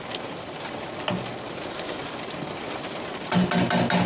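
Steady hiss of heavy rain, then near the end a quick run of about eight sharp knocks with a ringing tone: a wooden spoon knocking against the frying pan as the bolognese sauce is stirred.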